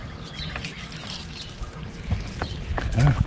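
Knife and gloved hands working through a large blue catfish on a cutting board: scattered small clicks, scrapes and knocks, with a short low grunt-like voice sound near the end.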